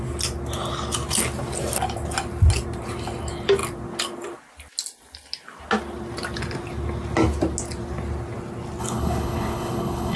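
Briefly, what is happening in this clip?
Close-miked eating and drinking sounds: potato chips being chewed with scattered crunches, and beer poured from a can into a glass of ice, over a steady low hum.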